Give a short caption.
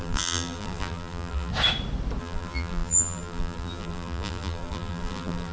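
Wire cutters or strippers trimming and stripping 12-gauge copper Romex wire.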